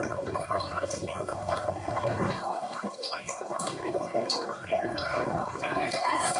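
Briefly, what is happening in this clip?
Thick crab masala gravy bubbling in a wide aluminium pot on a gas burner, with many small irregular pops over a steady faint hum. The water has cooked off and the masala has reduced to a thick gravy.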